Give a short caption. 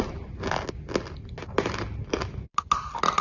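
Someone biting and chewing a block of white chalk.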